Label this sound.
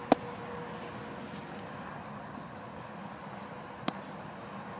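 baseball glove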